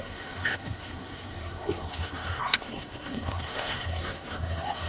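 Dry red dirt crumbled by hand, with grains and small clods pouring out of the fingers onto loose dirt. It makes a soft gritty patter with small crunches and a few sharper clicks.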